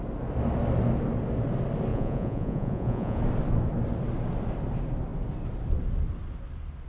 Montreal: Charlevoix Bridge (under) - Charlevoix Bridge (under)
equipment used: Olympus LS-10 & OKM Binaurals
Standing underneath the Charlevoix Bridge, there is an interesting mixture of traffic above, passing bikes/inline skates/runners, and birds.